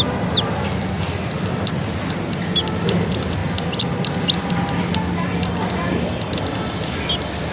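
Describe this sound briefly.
Baby chicks peeping.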